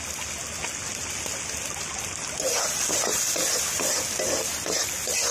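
A spice masala frying with a soft, steady sizzle in a metal kadai; from about two seconds in, a metal spatula stirs and scrapes it round the pan in a run of quick, irregular strokes.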